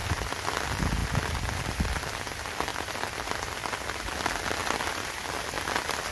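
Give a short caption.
Steady rain falling, an even hiss of many drops.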